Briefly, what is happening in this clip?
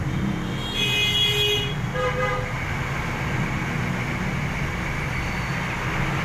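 Street traffic: the steady engine rumble of passing motorcycles, motorised tricycles, a jeepney and trucks.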